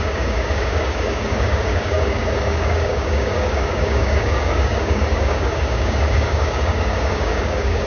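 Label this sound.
train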